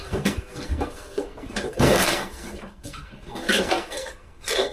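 Metal pots, dishes and utensils clattering as they are handled, with irregular knocks and clinks; the sharpest comes about two seconds in.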